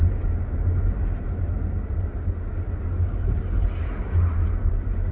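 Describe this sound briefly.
Car driving, heard from inside: a steady low rumble of engine and tyres on the road.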